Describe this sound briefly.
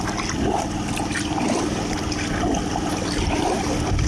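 Water lapping and trickling around a paddled kayak, with small irregular splashes and drips from the paddle.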